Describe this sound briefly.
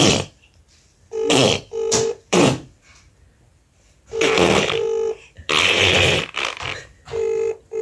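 Outgoing call ringback tone from a phone's speaker.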